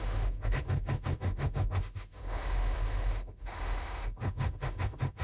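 A small round oak pad rubbed back and forth by hand on a sheet of sandpaper laid flat on a wooden bench, hand-sanding its rough face smooth. Quick, even strokes of about five a second, in two runs with a brief break a little over halfway.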